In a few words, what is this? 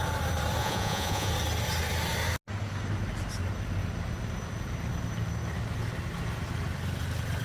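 RC motor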